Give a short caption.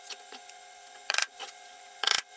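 A small hammer tapping small nails into a 6 mm plywood box, sharp taps in quick runs with pauses between, over a steady hum.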